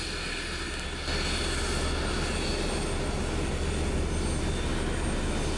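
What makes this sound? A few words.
jet engine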